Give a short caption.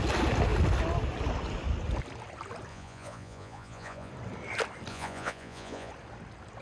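Seawater sloshing and splashing against a phone held at the surface by a swimmer.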